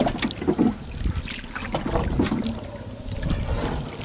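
Wind rumbling on the microphone and water moving around a small outrigger boat, with scattered knocks as a fish-trap line is hauled in over the side.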